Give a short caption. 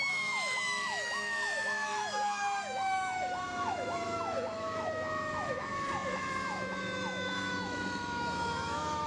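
Several fire trucks' sirens sounding at once.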